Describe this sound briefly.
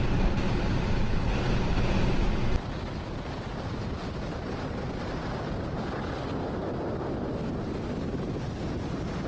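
Wind buffeting the microphone over the steady road noise of a car driving at speed.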